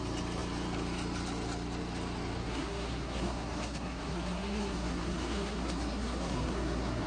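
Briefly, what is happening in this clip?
Small gasoline engine of a Barreto walk-behind trencher running steadily under load as its digging chain cuts a trench through hard clay and rock.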